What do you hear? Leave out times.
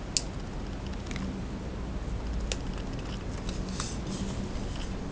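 Clear plastic bag holding a model kit's decal sheet and clear parts being handled: a few faint ticks and some soft rustling.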